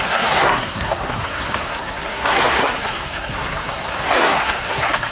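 Water splashing and washing around a wooden fishing boat, swelling about every two seconds.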